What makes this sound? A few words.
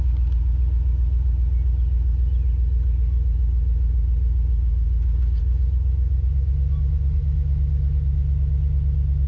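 truck engine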